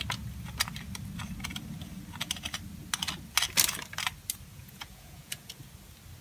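Light, irregular clicks and taps of the take-down knife's metal guard and fittings as they are handled and adjusted on the blade, with a quick cluster of clicks about halfway through and only a few after that, over a low steady hum.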